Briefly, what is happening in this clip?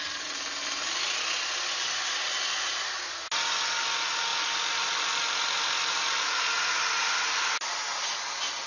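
Corded drill spinning a wire wheel brush against the rusty wheel hub's mating surface, scrubbing off rust and scale: a steady abrasive grinding over the motor's whine.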